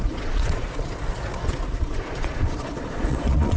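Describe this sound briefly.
Motorcycle moving down a rough concrete lane.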